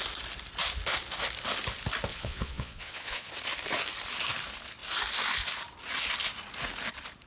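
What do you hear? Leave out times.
Hardened clay crust around a fire-baked joint of meat being cracked and broken open: irregular sharp crunching cracks and crumbling.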